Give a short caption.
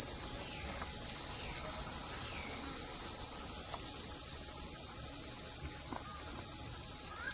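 Loud, steady high-pitched drone of insects in tropical bush.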